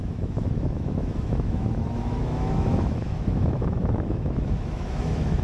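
In-cabin driving noise from a 1984 Subaru wagon: its flat-four boxer engine runs loudly through an exhaust riddled with holes, mixed with wind and road rumble. A faint rising tone comes in about one and a half seconds in as the engine pulls.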